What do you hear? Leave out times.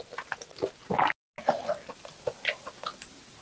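Close-miked chewing of budae-jjigae stew and rice: many short wet mouth clicks and smacks.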